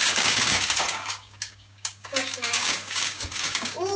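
Plastic snack wrappers crinkling and rustling as packages are handled in and around a cardboard box. It is loudest in about the first second, then thins to scattered rustles. A voice is heard faintly partway through.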